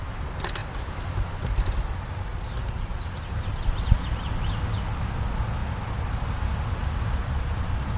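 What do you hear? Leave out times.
Small wood-pellet gasifier can stove burning in light rain.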